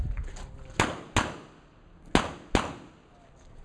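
Pistol shots fired in quick pairs: two pairs about a second apart, then a fifth shot near the end, each a sharp crack with a brief echo.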